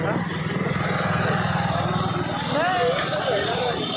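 A motorcycle engine idling steadily, with men's voices talking over it near the end.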